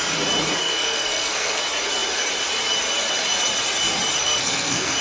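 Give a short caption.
Cordless handheld leaf blower running steadily, a rush of air with a constant high fan whine, blowing debris off a pickup truck's bed floor.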